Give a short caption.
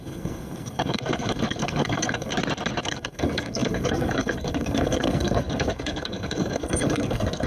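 Hydraulic bottle jack being pumped by its handle while it presses down on a car tyre's sidewall to break the bead.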